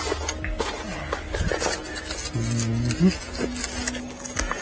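Scattered light clicks and knocks of hands handling scooter parts and bag fittings, the sharpest about four and a half seconds in. A faint buzzing tone rises and breaks off about three seconds in.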